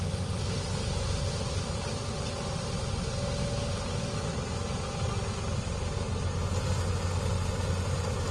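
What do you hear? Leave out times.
Diesel engines of a Case sugarcane harvester and a New Holland 3630 tractor running together at a steady pitch, a continuous low hum throughout.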